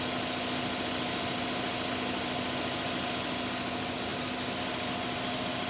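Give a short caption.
An engine idling steadily: a constant, even hum that holds the same pitch throughout.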